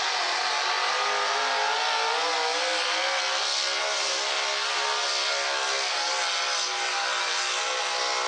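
Supercharged engine of a modified pulling truck running flat out under load as it drags the pulling sled, loud and steady, its pitch wavering slightly up and down.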